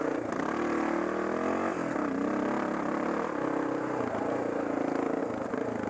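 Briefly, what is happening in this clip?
Dirt bike engine running under a rider's throttle, its pitch rising and falling as it climbs a rough forest trail, with a few sharp clicks and clatter from the bike over the ground.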